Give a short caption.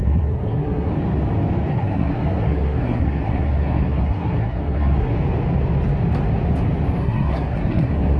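Thalys high-speed train running at speed, heard from inside the carriage: a loud, steady low rumble.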